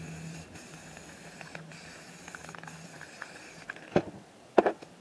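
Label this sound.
spray can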